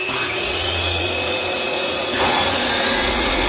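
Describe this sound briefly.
Several power tools cutting plywood at once: a circular saw, a router and a table saw, with dust-extractor suction.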